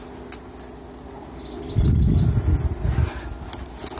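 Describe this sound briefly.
Dry branches and brush crackling, with scattered sharp snaps, as a man grapples in a pile of cut branches.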